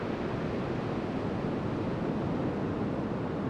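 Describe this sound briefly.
Steady, even rush of sea surf washing onto a sandy beach.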